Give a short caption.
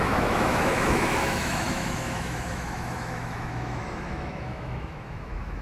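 Cars passing on a street.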